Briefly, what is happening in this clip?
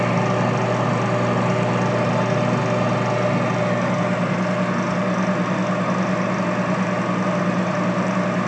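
LG microwave oven running on a one-minute cook, a steady, unchanging hum, heating a bowl of beaten egg.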